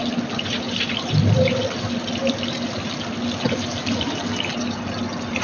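Pointed gourd pieces frying in hot mustard oil in a steel kadai: a steady low sizzle with faint scattered crackles.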